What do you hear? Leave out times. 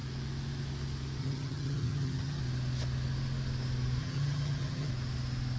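Jeep Wrangler engine running low and steady as it crawls over tree roots on a dirt trail, the revs swelling slightly a couple of times.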